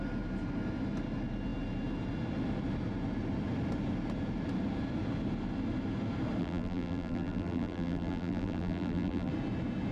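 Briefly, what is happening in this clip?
Steady jet-engine and airflow noise inside the cabin of a Boeing 767-300ER in flight, a dense even rumble.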